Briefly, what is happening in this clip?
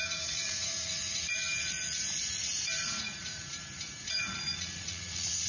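Portage Flyer steam locomotive approaching a level crossing.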